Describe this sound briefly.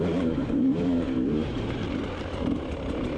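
Dirt bike engine revving hard, its pitch rising and falling constantly with throttle and gear changes.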